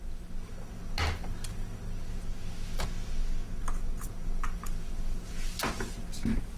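A few separate clicks and knocks at a computer desk, keyboard keys and objects on the desktop, with a louder knock about a second in and another near the end, over a steady low hum.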